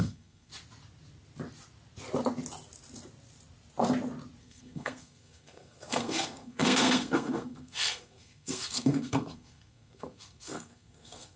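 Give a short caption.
Irregular metal clunks, knocks and scrapes as a Fordomatic two-speed transmission case and its parts are handled and turned over on the bench.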